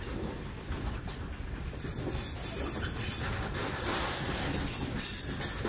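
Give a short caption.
Open freight wagons of a freight train rolling slowly past at close range.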